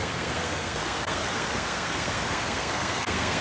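Steady rush of falling water from a swimming pool's rock waterfall and fountain jets.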